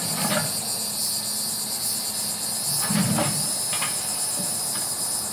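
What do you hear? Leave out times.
Heavy clunks of concrete railroad cross ties being set down and knocking together under a truck-mounted grapple.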